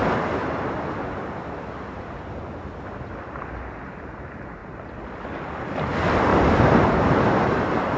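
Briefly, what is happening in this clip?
Small sea waves breaking and washing up a pebbly shore.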